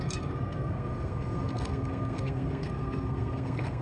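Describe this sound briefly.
Cats eating dry food from metal dishes, with scattered small chewing and dish clicks, over a steady low drone and a faint steady high tone.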